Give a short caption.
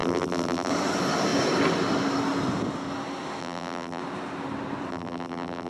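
Bombardier Flexity 2 tram passing close by on street track and running away.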